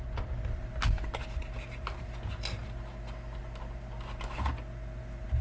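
Scattered light clicks and taps, with one sharper click about a second in and a low thump near the end, over a steady electrical hum.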